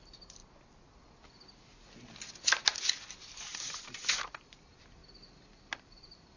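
A man slurping noisily from a small cup, with loud sips about two and a half and four seconds in. Faint cricket chirps repeat in the background.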